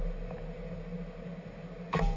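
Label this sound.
robot arm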